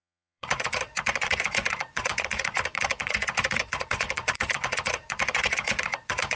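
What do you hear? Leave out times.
Rapid typing on a computer keyboard, a dense run of key clicks in three long stretches with brief pauses between them.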